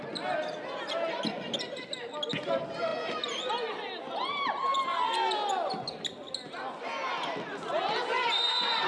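Sneakers squeaking on a hardwood basketball court in short rising-and-falling chirps, with the basketball bouncing and players calling out across the gym. The squeaks are loudest near the end.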